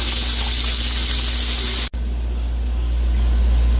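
Breaded steak fingers deep-frying in hot oil in a skillet: a steady, even sizzling hiss. A little over one and a half seconds in it cuts off abruptly, leaving a quieter low steady hum.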